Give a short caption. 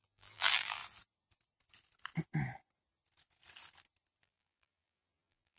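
Footsteps crunching through dry fallen leaves.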